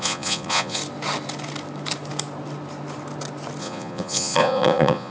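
Scissors snipping through a paper mailing envelope, a quick run of crisp cuts about four a second for the first couple of seconds. Near the end comes a brief, loud pitched sound.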